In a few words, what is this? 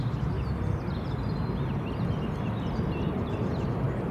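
duck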